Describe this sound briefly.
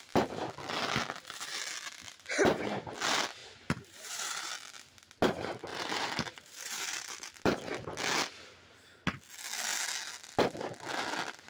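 Ground fountain firework spraying sparks.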